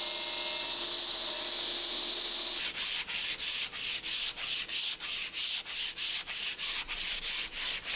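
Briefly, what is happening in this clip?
Wood being shaped by hand.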